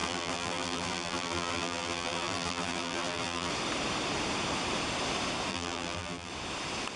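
Steady rushing hiss of a tall waterfall plunging down a rock face, with wind rumbling on the microphone.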